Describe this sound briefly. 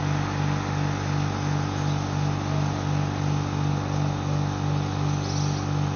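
A single car passing on the street below.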